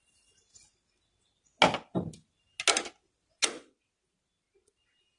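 A handful of short, sharp metallic clicks and knocks in quick succession, starting about one and a half seconds in: hand tools working against the metal head parts of a multi-head embroidery machine while a bolt is being locked down.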